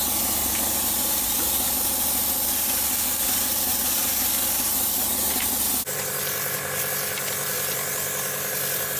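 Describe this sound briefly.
A compressed-air paint spray gun hissing as it sprays, over the steady running of an air compressor.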